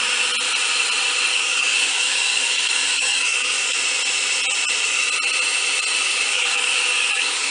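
Handheld blow dryer running steadily, a rush of air with a high whine over it.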